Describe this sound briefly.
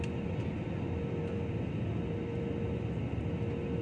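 Steady roar of a jet airliner in flight as heard inside the cabin: engine and airflow noise.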